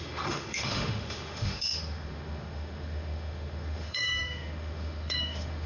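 Fruit slices being slid and scraped off a plastic cutting board into a ceramic bowl, a few short rustling, scraping sounds. Then a low steady hum comes in, and near the end there are two ringing clinks of metal cutlery against the ceramic bowl about a second apart.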